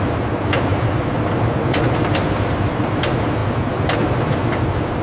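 Steady factory machinery noise with sharp clicks at uneven intervals, five of them, from gelatin-sheet forming machinery with steel rollers.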